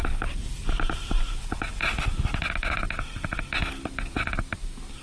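Footsteps through long grass, several a second and uneven, with the body-worn camera knocking and rubbing on each step, over a low rumble of wind on the microphone.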